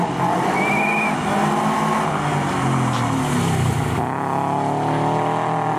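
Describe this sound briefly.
Subaru Impreza rally car's engine revving hard, its pitch climbing and falling repeatedly with gear changes and lifts for turns.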